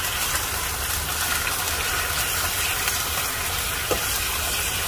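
Thin slices of beer-marinated beef sizzling steadily in a large frying pan with marinade liquid around them, with faint crackles throughout.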